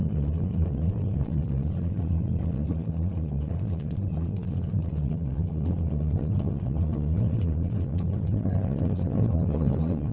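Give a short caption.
Four-wheel-drive vehicle driving slowly along a soft dirt track, heard from inside the cabin.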